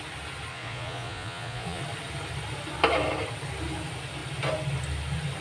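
Gujiyas deep-frying in hot desi ghee in a kadhai: a steady sizzle over a low hum, broken by two brief sharp sounds about three seconds and four and a half seconds in, the first one the loudest.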